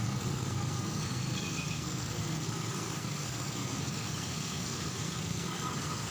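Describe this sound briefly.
Heavy traffic of motorcycles, cars and buses running on a rain-soaked road: a steady low engine drone under the even hiss of heavy rain and wet tyres.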